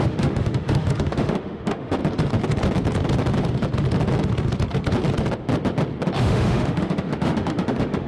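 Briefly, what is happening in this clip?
Daytime smoke fireworks going off in a dense, continuous rapid-fire crackle of bangs.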